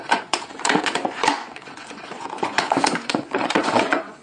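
Stiff clear plastic packaging crinkling and crackling as it is handled and pulled open, a dense run of irregular sharp crackles and clicks that dies away just before the end.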